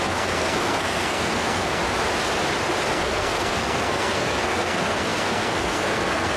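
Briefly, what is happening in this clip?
Several swimmers splashing through freestyle lengths, a steady wash of churning water that echoes round an indoor pool hall.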